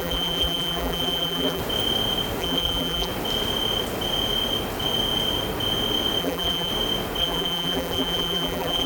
Soundscapes > Urban
250811 04h02 Albi 71 Bd Alsace Lorraine - Night ambience NT5o
Subject : Date YMD : 2025 August 11 Early morning : 04h02 Location : Albi 81000 Tarn Occitanie France. NT5 with a omni capsule (NT5-o). Weather : 24°c ish 60% humidity clear sky, little to no wind (said 10km/h, most locations I was was shielded) Processing : Trimmed and normalised in Audacity.